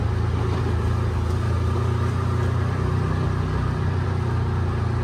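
Side-by-side UTV engine running steadily as the vehicle drives along, a strong low hum over even tyre and chassis noise.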